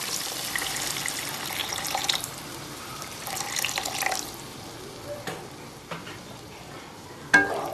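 Water pouring from a jug into a non-stick kadai of onion-tomato masala, a steady splashing for about five seconds. After it, a wooden spatula knocks against the pan a few times as the gravy is stirred.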